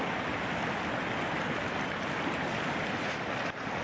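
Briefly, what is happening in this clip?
Flood-swollen river rushing steadily, a loud even wash of water noise.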